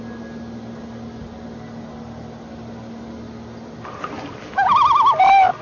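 Common loon giving a tremolo call about five seconds in: a loud, fast-quavering call for about a second, ending in a short held note. Before it, a steady low hum.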